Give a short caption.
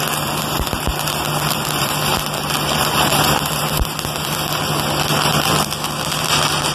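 Stick (shielded metal arc) welding with a 3/32-inch electrode on thin 14-gauge steel tube: the arc crackles and sputters with scattered pops over a steady low hum.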